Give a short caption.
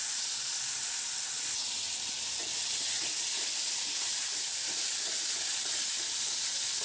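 Sliced potatoes frying in hot oil in a non-stick kadhai, sizzling steadily.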